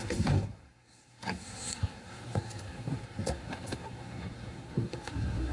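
A car creeping slowly, heard from inside the cabin at its side window, with several sharp knocks and clicks. The sound drops nearly away for a moment about half a second in.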